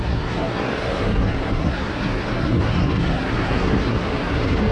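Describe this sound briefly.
Black Sea surf washing onto a sandy beach, with strong wind buffeting the microphone in a steady rushing roar that swells and eases.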